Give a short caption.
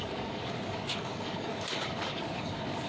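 Sheet-metal panel of an air-conditioner condenser unit being handled into place, giving a few short metallic knocks and scrapes.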